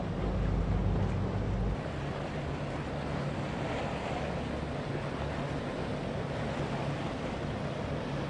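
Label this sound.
surf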